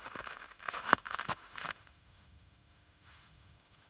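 Crusty snow crunching close to the microphone: a quick run of crackles and scrapes over the first two seconds, loudest about a second in, then quiet.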